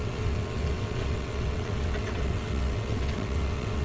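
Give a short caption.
Trane XL16i single-stage outdoor air-conditioning condenser running.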